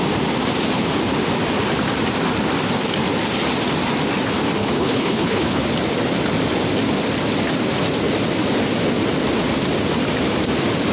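Steady rush of a fast-flowing river running through rapids and over rocks, an even wash of water noise.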